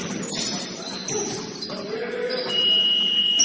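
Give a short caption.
Indoor basketball game: sneakers squeak in short high chirps on the court and the ball gives sharp knocks, over the murmur of players' voices.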